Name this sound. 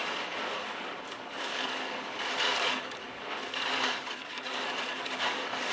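rain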